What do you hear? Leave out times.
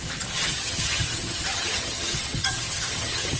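Diced potatoes sizzling in oil in an enamelled pan while a metal spoon stirs them.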